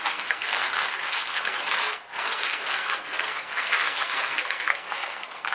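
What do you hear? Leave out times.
Crumpled newspaper crinkling and rustling as it is slowly peeled by hand off glass candle holders: a dense, continuous crackle.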